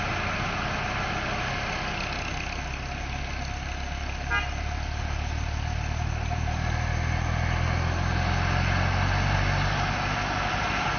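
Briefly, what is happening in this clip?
Diesel engine of a pneumatic-tyre road roller running as it compacts a fresh asphalt patch, mixed with passing road traffic including motorcycles.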